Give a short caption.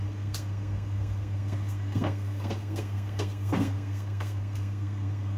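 Scattered light clicks and knocks of bottles, caps and a metal spoon being handled on a kitchen counter.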